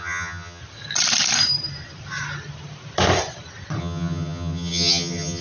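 Almonds tipped into a plastic blender jar, rattling briefly about half a second in, then a single sharp knock. Near the end, milk is poured into the jar.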